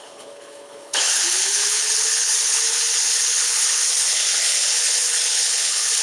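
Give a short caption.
High-speed spindle motor of a homemade CNC machine drilling shelf-pin holes in a chipboard cabinet panel.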